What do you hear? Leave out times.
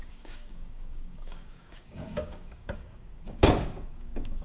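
Steel exhaust pipe being handled and clamped into a chop saw's vise: irregular knocks, scrapes and rubbing.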